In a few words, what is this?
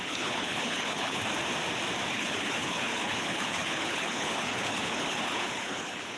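river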